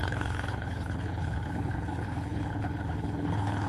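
Harley-Davidson Milwaukee-Eight 117 V-twin, Stage 2 tuned, running steadily while riding along, getting a little louder near the end.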